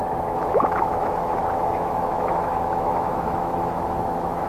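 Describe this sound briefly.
Steady drone of a boat motor running, one even pitched hum with no change in speed.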